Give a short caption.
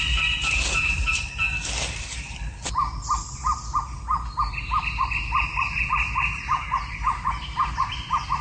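Wild birds calling in the trees.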